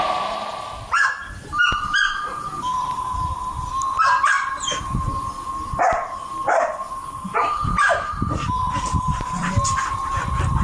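Dogs barking and yipping: a scattered series of about ten short, sharp barks.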